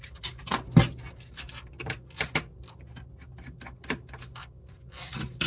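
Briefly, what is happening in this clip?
Irregular small clicks, taps and light scraping from hands handling the plastic case of an Asus Chromebox 5 mini PC and a precision screwdriver on a tabletop, over a low steady hum.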